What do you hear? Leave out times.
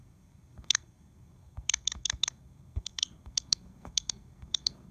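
An irregular series of sharp, high clicks, some coming in quick runs of three or four, over a faint low hum.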